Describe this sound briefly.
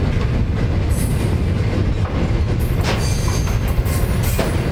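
Ballast hopper wagons rolling past at close range: a steady heavy rumble of steel wheels on the rails.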